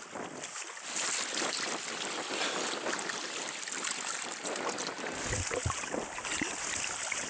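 Wind rushing on the microphone over the wash of sea water against shoreline rocks. Heavier low buffeting thumps come in over the last few seconds.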